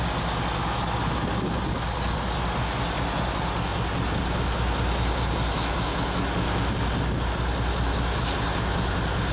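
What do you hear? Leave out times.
Charter fishing boat's engine running steadily, with wind on the microphone and the sea washing around the hull.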